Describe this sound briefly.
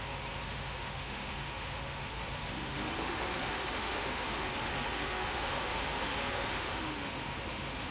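A 1956 Ford Thunderbird's Y-block V8 idling steadily at normal running temperature.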